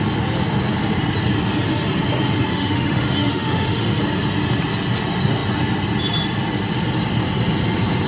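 Samosas deep-frying in a large kadai of bubbling oil: a steady sizzle over a constant low rumble.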